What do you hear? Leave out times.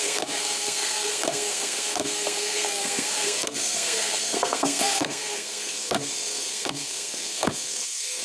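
Nail gun firing into pine edging.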